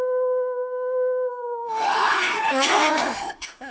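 A voice holds one steady, high note for about two seconds, then breaks into a rough fit of coughing that lasts until near the end.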